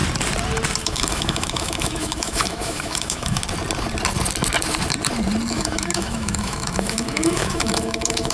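Screwdriver turning out the small screws that hold the mechanism in a VW Golf Mk2 door mirror housing: light, irregular clicks and scrapes, several sharper ticks scattered throughout.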